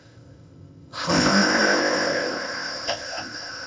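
A woman's long, loud, breathy sigh that starts suddenly about a second in with a short voiced rise and trails off slowly, with two faint clicks near the end.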